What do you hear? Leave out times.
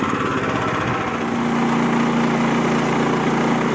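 Woodland Mills portable bandsaw sawmill's gas engine running roughly at low speed.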